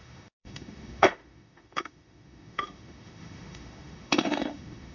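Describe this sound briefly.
Glazed clay pots knocked and set down on a wooden cutting board: a series of sharp clinks and knocks.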